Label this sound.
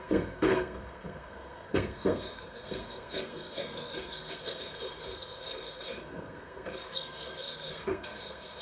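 scraping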